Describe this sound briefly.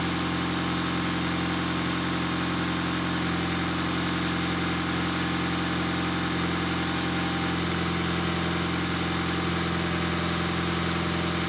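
Turbocharged Honda Accord four-cylinder engine idling steadily.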